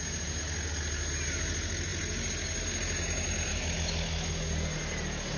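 An engine running steadily at a low, even hum, like a motor idling.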